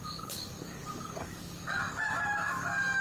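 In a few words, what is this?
rooster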